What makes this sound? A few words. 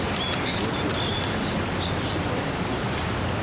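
bird ambience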